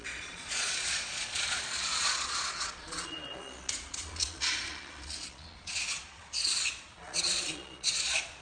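Putty knife scraping wet gypsum plaster along the joint between a gypsum cornice strip and the ceiling, in repeated rasping strokes. The strokes are long in the first half and shorter and more separate near the end.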